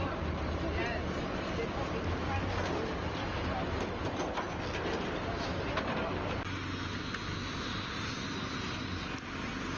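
A steady low engine hum from vehicles in a banger-racing pit area, with indistinct voices talking in the background; the mix changes slightly about six and a half seconds in.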